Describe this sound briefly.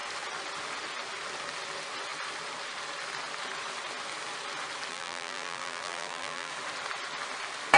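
Thick tomato-and-masala gravy with freshly added mushrooms simmering in a pan, a steady hiss; the oil has separated from the masala.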